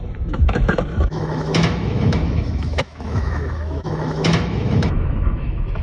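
Skateboard wheels rolling on concrete, with several sharp clacks of the board popping and landing.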